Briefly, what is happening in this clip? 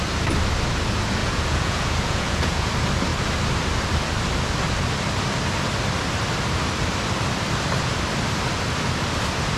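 A steady rushing noise.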